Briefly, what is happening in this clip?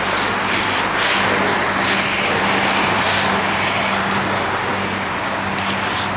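Steady background noise of a building lobby with a faint hum, broken by scattered brief rustles and light footsteps as the camera is carried.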